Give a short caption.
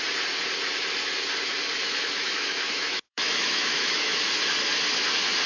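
Diesel locomotive 805 idling while stopped, a steady engine rumble with some hiss.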